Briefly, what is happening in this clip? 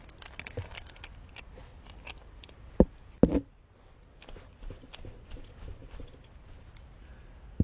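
Metal climbing gear, the carabiners of a quickdraw on a bolt, clinking and jingling as it is handled. Several sharp knocks come through as well.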